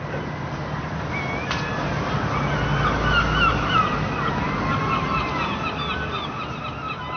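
A flock of birds calling, many overlapping honking calls, swelling to a peak in the middle and then easing off. A sharp click about one and a half seconds in.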